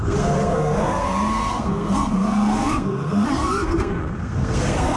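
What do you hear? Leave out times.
FPV racing quadcopter's brushless motors and propellers whining, the pitch swooping up and down again and again as the throttle is worked through rolls and dives.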